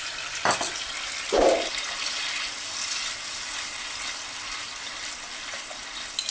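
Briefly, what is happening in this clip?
Slotted spatula stirring coconut-milk curry gravy in a non-stick pan over a faint steady sizzle.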